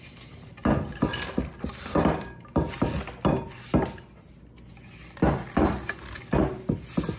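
Kitchen utensils knocking against dishes: about fifteen sharp, irregular thunks and clinks, some with a short ring. They come in two clusters with a lull around the middle.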